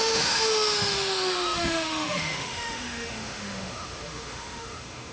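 X-Carve CNC router spindle spinning down after being switched off at the end of a cut: its whine falls steadily in pitch and fades. A light knock about two seconds in.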